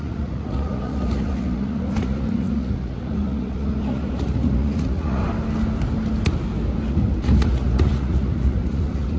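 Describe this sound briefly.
Boxing sparring in a large hall: a few sharp slaps and thuds of gloves landing.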